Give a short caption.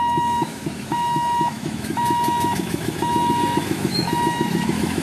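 Level-crossing boom barrier's warning beeper sounding as the barrier lifts.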